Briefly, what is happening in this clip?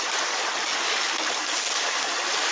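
Steady rushing of a nearby creek, with a few faint crackles and snaps scattered through.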